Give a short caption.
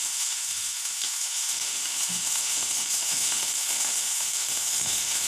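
Square-cut bread slices frying in hot oil in a kadai.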